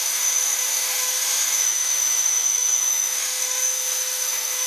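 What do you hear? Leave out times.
Handheld electric die grinder with a rotary carving burr running steadily with a high whine and hiss as it grinds into a wooden carving.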